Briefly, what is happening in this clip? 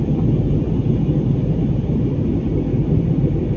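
Steady, deep rumble of a jet airliner in flight, heard from inside the passenger cabin: engine and airflow noise, unchanging throughout.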